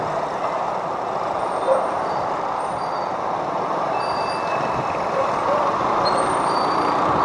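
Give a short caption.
Steady rushing wind and road noise of a motorcycle riding in town traffic, with the sound of the vehicles around it.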